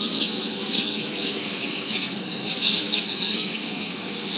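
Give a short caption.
Small birds chirping: many short, high chirps in an irregular scatter throughout, over a faint steady background.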